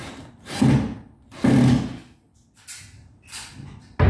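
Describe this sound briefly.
White cabinet door on concealed cup hinges being swung to and knocking shut against the cabinet.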